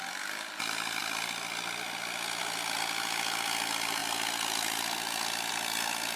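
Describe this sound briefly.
Kubota tractor's diesel engine running steadily while it turns a rotary tiller through the flooded paddy mud.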